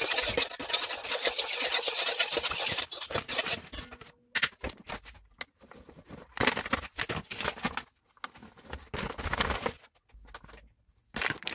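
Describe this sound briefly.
A metal spoon stirring and scraping in a metal bowl, mixing yeast into water, with scattered clinks and knocks of kitchen utensils.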